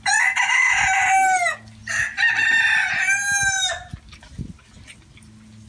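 A rooster crowing twice, each crow ending on a falling note, over a steady low hum.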